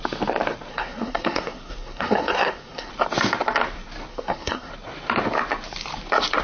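A Samoyed nosing at a plastic Nina Ottosson Dog Hide N' Slide puzzle toy while hunting for treats: irregular clicks and knocks of the plastic sliders and pegs, mixed with short sniffs.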